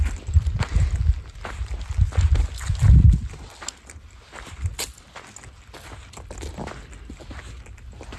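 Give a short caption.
Footsteps on sandy, pebbly ground, irregular steps throughout.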